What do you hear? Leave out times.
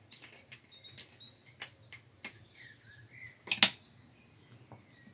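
Small birds chirping repeatedly in the background, with a few sharp clicks and taps from handling a tube of polishing compound and its plastic cap.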